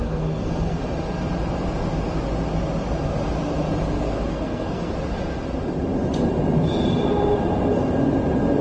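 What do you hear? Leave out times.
MTR S-train (Alstom Metropolis electric train) running, its Alstom Optonix traction inverter and motors giving steady whining tones over wheel and rail noise.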